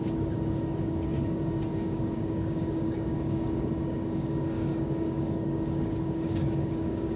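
Cabin noise inside an Airbus A320 twin-engine jet airliner: a steady engine and airflow drone with a constant hum running through it, holding level throughout.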